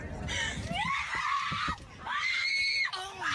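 A distressed young woman screaming and wailing, her high cries rising and one held for nearly a second near the middle. Beneath them runs a low cabin drone of an airliner preparing for takeoff.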